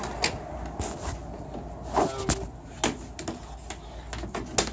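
Clicks and knocks from the porch enclosure's window panels being handled and pushed up, with a brief squeak about two seconds in.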